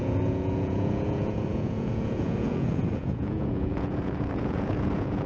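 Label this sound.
motorcycle engine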